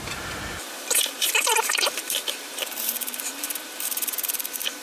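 Small scratchy rubbing and tapping of model-making hand tools, a grey sanding stick among them, on plastic and a cutting mat: a few sharp rasping strokes about a second in, then a quick run of fine scratchy ticks about four seconds in.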